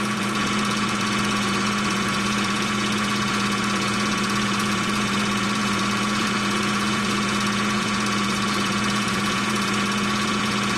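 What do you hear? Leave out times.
A 16mm film projector running: a steady mechanical whir with a constant hum that does not change.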